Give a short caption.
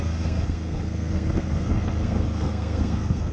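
Straight-piped 600 hp Mack truck diesel pulling hard up a grade under a heavy load of about 58,000 kg gross, a steady low drone with a couple of brief dips. Wind buffets the microphone.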